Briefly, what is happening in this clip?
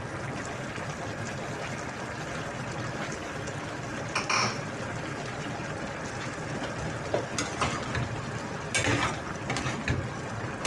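Coconut-milk vegetable stew simmering in a stainless steel pan with a faint steady bubbling hiss.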